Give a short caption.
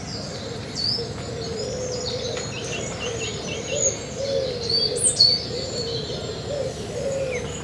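Birds singing: several birds chirping and trilling in short high phrases, with a lower wavering cooing call repeated beneath them.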